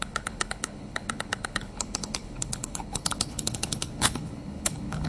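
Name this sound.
computer mouse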